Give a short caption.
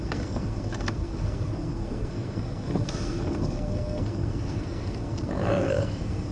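Inside a Mercedes car driving slowly over a rough, wet construction-site surface: a steady low rumble of engine and tyres, with scattered clicks and knocks from the uneven ground.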